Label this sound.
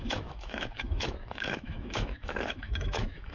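shovel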